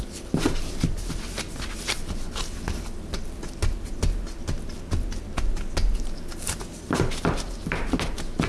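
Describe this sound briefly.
Gloved hands stacking and pressing crumbly scone dough on a countertop.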